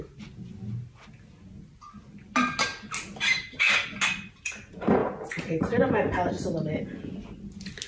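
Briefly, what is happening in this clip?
Handling noise: a dense run of clicks and knocks.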